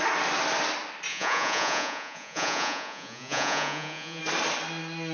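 A handheld electric rotary polisher with a foam pad, working a headlight lens. About three seconds in, its motor spins up and settles into a steady whine. Throughout, there are short loud bursts of noise about once a second.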